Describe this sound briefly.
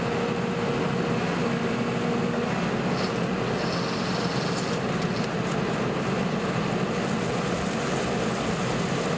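CRS-V sonic drill head vibrating the casing, a loud pitched whine that shifts in pitch, to settle the soil against the heat loop tubing.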